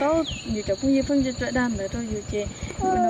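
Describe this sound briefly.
People talking, mostly women's voices, over a steady high-pitched insect drone.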